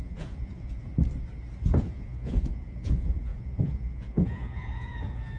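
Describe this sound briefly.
A rooster crowing.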